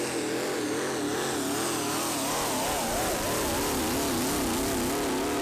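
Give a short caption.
A 3.0-litre diesel pickup engine running flat out under load as it pulls the sled, its note wavering up and down.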